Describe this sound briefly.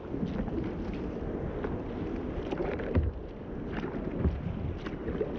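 Kayak paddle strokes, with short irregular splashes and drips as the blades dip into the water, over a steady rush of wind on the microphone and moving water.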